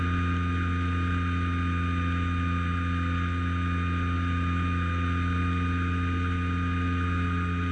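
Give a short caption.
Light aircraft's piston engine and propeller droning steadily in flight, with a slight waver in one of its tones.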